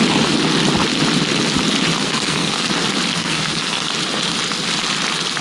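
Water at a rolling boil in a Jetboil stove's cup: a steady bubbling hiss with many small crackles. It fades out near the end.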